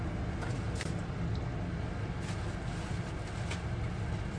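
Bacon, tomatoes and onion frying in a pan over a lit gas burner: a steady sizzle over a low rumble, with a few sharp clicks.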